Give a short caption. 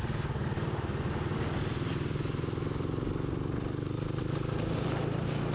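Motorcycle engine running with a steady, rapid pulse, heard from on the moving bike.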